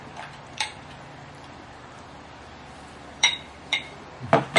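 A metal spoon clinking against a white ceramic bowl while eating: two clinks near the start, then a quicker run of four a little past the middle. A steady low hum runs underneath.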